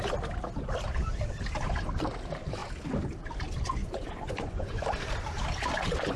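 A small boat on the water: a steady low rumble of water and wind around the hull. Scattered short knocks and clatter of gear on board come throughout.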